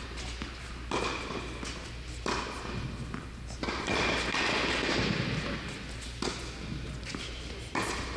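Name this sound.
tennis ball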